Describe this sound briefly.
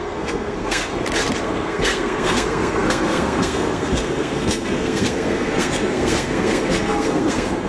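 Diesel-hauled container freight train rolling past: a steady rumble of flatcar wheels on the rails, with irregular clacks as the wheels cross rail joints.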